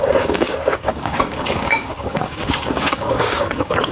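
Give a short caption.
Close-miked eating sounds: steady small wet clicks and smacks of chewing, with a few longer slurps of sticky rice noodles and crisp bites into fried food.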